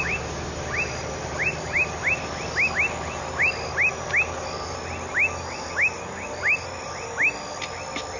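An animal chirping: short upward-sweeping chirps, repeated about twice a second, over a low steady hum that fades out about halfway through.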